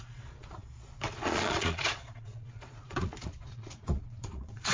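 A power drill run in short bursts, about one and a half seconds in and again near the end, driving a screw into a shower wall panel, with knocks and handling between the bursts. The screw has snapped.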